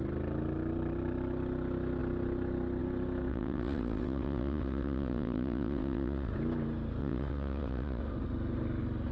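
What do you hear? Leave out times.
ATV engine running under way, its pitch rising and falling as the rider speeds up and eases off.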